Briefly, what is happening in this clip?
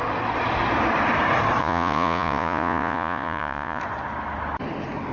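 A stock VW Golf Mk6 with a 1.4 TSI turbo petrol engine and DSG gearbox driving past in normal drive mode.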